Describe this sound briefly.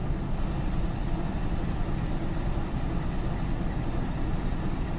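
Steady low rumble of a diesel locomotive engine running.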